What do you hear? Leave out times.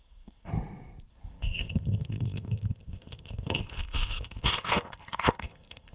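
Muffled underwater sound picked up through a camera housing: bursts of bubbling and rushing water, with scattered knocks and clicks.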